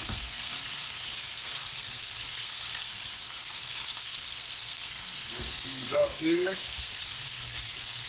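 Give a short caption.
Breaded chicken gizzards sizzling steadily as they fry in hot oil in a cast-iron skillet. A few brief louder sounds break in.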